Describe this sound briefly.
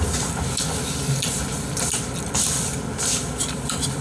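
Close-miked eating sounds: a person chewing.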